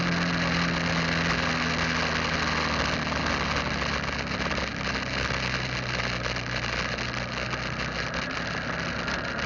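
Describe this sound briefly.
Engine of a moving vehicle heard from on board, running steadily while driving, over a constant hiss of road and wind noise.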